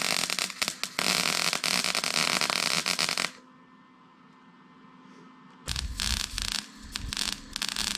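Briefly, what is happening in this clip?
Electric welding arc crackling and sputtering in two runs.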